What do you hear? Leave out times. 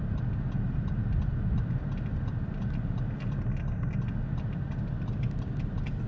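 Steady low rumble of a stopped car's engine idling, with scattered faint clicks.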